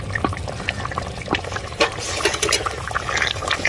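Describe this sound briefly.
Chicken gravy bubbling as it cooks in the pan, with many short pops and clicks scattered over a steady low rumble.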